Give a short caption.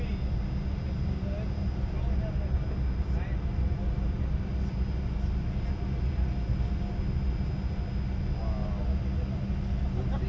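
Cabin noise of a Fokker 100 on the ground at low power: a steady low rumble from its rear-mounted Rolls-Royce Tay turbofans with a thin, steady high whine over it.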